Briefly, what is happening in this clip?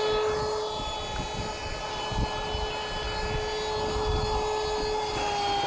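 12-volt electric air pump, powered from a car's cigarette lighter, running steadily with a constant whine as it inflates an inflatable boat's air chamber.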